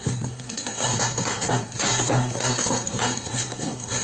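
Hands kneading a ball of homemade sugar paste (fondant) on a cornstarch-dusted tabletop: soft, irregular pats and thuds, a few a second, as the paste is pressed and folded.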